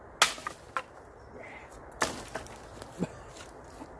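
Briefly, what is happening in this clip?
Dry dead sticks and branches cracking and clattering as they are snapped and thrown aside, with several sharp cracks.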